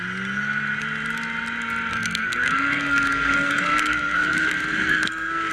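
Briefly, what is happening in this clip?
2006 Yamaha Apex snowmobile's four-cylinder four-stroke engine revving up and down over and over as the throttle is worked.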